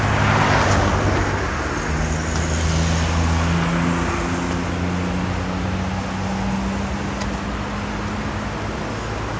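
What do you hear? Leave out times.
Road traffic: a car passing close by.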